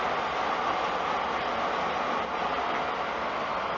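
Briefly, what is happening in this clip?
A Class 43 HST (InterCity 125) diesel power car and its coaches running through a station without stopping.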